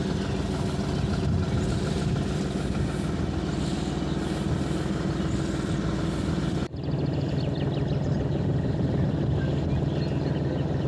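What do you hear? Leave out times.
Massey Ferguson 3635GE tractor engine running steadily under load while pulling a raspberry transplanter.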